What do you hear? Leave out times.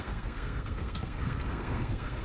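Mountain bike descending a dirt forest trail at speed, filmed from the bike: wind buffeting the camera microphone as a steady rumble, with tyres rolling over dirt and frequent knocks and rattles from the bike over bumps.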